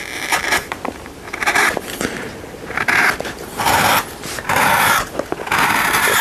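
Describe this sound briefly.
Shoemaker's knife trimming the overhanging edge of stacked leather heel lifts.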